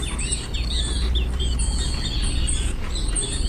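Small birds chirping and twittering continuously in the background, many quick overlapping calls, faint over a low steady hum.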